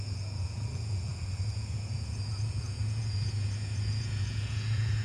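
A steady low engine hum, with insects chirping faintly and evenly in the background. A single sharp click comes near the end.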